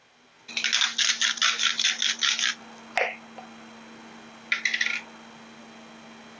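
A brief scrape of a fork on squash at the start. Then a spice grinder twisted by hand: a quick run of about ten grinding clicks, about five a second, and a shorter run a couple of seconds later.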